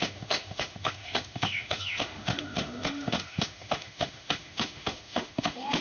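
Ground urad dal (biulir dal) paste beaten by hand in a steel plate: wet slaps about three a second, in an even rhythm. The beating whips air into the batter until it is light enough to float in water, ready for frying into ras bora.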